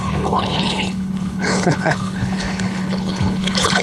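Hooked catfish splashing at the surface beside a boat, with two sharp splashes about two seconds in and another brief splash near the end, over a steady low hum.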